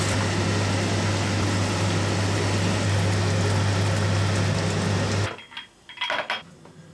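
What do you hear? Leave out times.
Slices of sucuk sizzling as they fry in a small stainless-steel pan.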